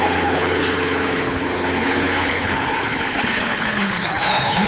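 Audi Quattro rally car's turbocharged five-cylinder engine running hard as it approaches, its note falling about four seconds in as it slows into a tight bend, then picking up again near the end.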